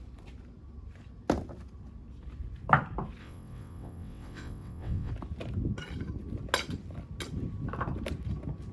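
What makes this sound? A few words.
knocking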